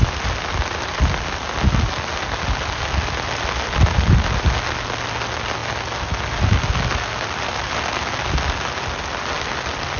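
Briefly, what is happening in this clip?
Steady hiss of rain falling, broken by irregular low rumbles and thumps.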